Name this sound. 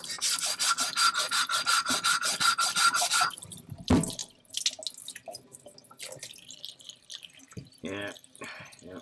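whetstone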